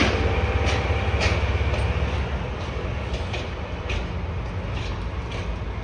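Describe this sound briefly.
Red DE10 diesel locomotive running as it moves through station trackwork, its engine giving a low drone while the wheels clank sharply over rail joints and points.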